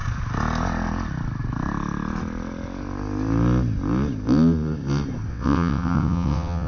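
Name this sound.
dirt bike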